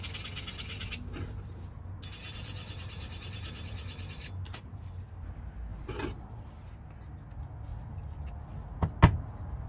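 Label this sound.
blade sharpening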